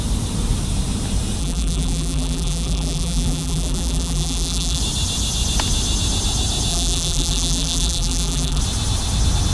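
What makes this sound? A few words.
insects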